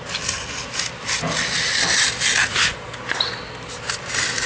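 A cardboard template being worked by hand: a run of irregular, scratchy scraping and rubbing strokes.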